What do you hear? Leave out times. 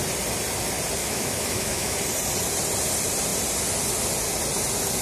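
Water pouring over a wide, low rock ledge into a foaming pool: a steady, unbroken rushing of falling water.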